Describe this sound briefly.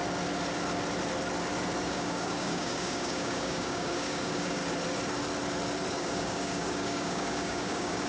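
A John Deere 7500 self-propelled forage harvester and the tractors hauling its silage trailers, running steadily while chopping maize. A diesel drone whose note shifts a few times.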